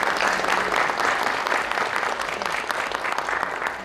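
Audience applauding: dense clapping from many hands, starting to thin out near the end.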